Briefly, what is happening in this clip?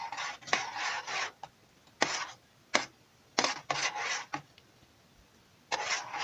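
A spoon stirring coconut milk in a stainless steel pot, scraping and rubbing against the pot in irregular spells with short pauses between them.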